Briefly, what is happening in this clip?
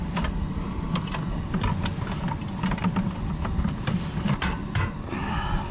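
Scattered clicks and knocks of equipment being handled and moved, over a steady low rumble.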